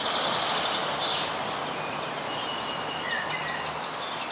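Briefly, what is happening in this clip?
Several songbirds singing, a mix of short chirps and quick trills, over a steady outdoor hiss.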